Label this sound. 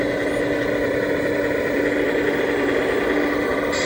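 machinery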